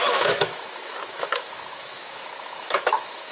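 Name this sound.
cassette deck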